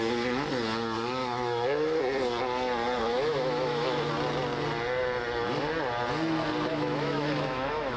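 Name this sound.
dirt bike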